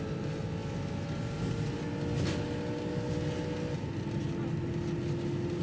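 Vehicle engine and road noise from inside a moving car, a steady low rumble with a hum whose pitch steps down about three and a half seconds in. A short knock just under two and a half seconds in.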